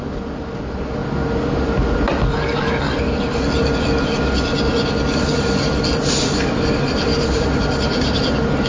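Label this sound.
chopsticks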